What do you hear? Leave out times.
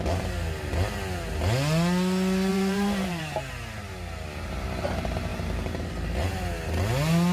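Chainsaw cutting logs.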